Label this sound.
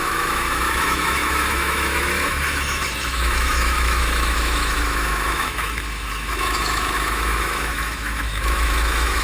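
go-kart engine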